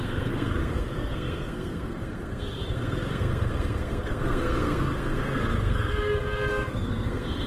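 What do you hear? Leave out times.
Bajaj Pulsar 135LS single-cylinder motorcycle engine running under way in town traffic, its speed rising and falling. Short horn toots sound several times from the surrounding traffic.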